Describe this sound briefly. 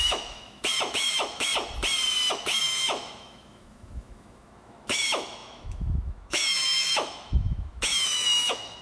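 Air drill turning a .374 reamer through the valve guides of a cylinder head, a high whine.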